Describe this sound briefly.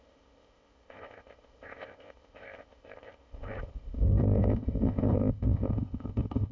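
Underwater river sound: short, irregular gurgles and bubbling heard through a submerged camera.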